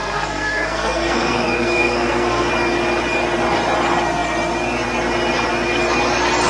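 Kubota MX5400 tractor's four-cylinder diesel engine running steadily under load while pulling a land plane through dirt; about half a second in its note shifts up and grows louder, then holds.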